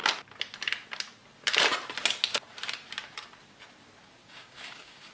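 Plastic MRE flameless ration heater bag and cardboard sleeve crinkling and rustling as the heated entrée pouch is pulled out of them. Irregular crackly rustles with the loudest burst about one and a half seconds in, growing fainter in the second half.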